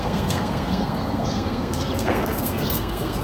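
Waterside outdoor ambience: a low steady rumble with faint bird chirps and a few light clicks scattered through it.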